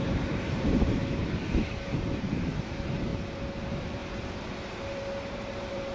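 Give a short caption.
Jet engines of a departing Boeing 787-8 airliner, with gusts of wind buffeting the microphone. The rumble eases off as the aircraft moves away.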